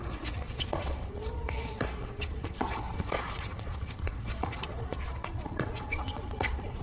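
Pickleball paddles hitting a plastic pickleball in a rally: sharp pops roughly once a second, with a few quieter knocks between them.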